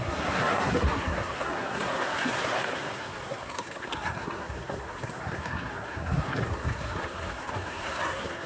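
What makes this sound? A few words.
sea waves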